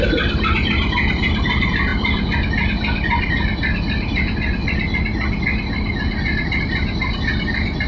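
PHA-20 class diesel-electric locomotive idling with a steady low rumble and hum, with scattered short high chirps over it.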